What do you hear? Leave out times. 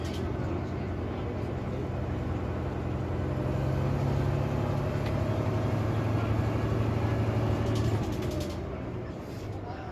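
Bristol RELL6G bus's rear-mounted Gardner six-cylinder diesel engine, heard from inside the saloon as the bus drives along.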